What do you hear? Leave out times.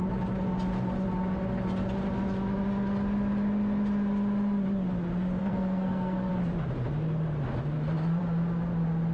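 Škoda Fabia R5 rally car engine running at fairly steady high revs, its pitch dipping briefly and recovering several times, as when the driver lifts off and changes gear.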